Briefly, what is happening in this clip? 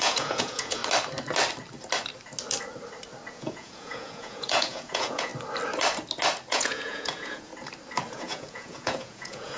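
Irregular light metallic clicks and ticks from the resetting crank and its bushing on an Original-Odhner 239 pinwheel calculator's result register, jiggled by hand while being fed back into place.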